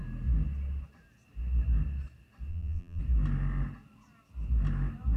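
Low, deep booming noise coming in repeated surges, each about a second long with short breaks between, over a faint steady high whine: intrusive low-frequency noise pollution from an unseen source.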